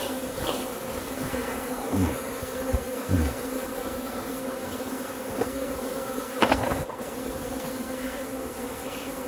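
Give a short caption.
Honeybees buzzing around an open hive as a frame of bees is shaken off, a steady hum.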